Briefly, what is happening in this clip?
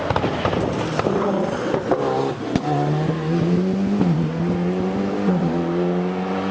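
Two rally cars pass one after the other, each accelerating hard up through the gears. The engine note climbs, drops at each upshift and climbs again.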